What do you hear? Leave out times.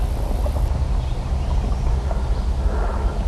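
River water sloshing and splashing over a steady low rumble, with scattered light knocks, as of someone wading in a shallow river.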